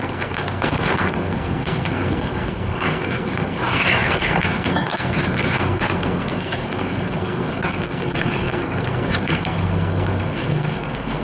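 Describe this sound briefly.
Origami paper rustling and crinkling in the hands as folded paper modules are slotted together and creased, a run of short irregular crackles that grows louder in a few spells.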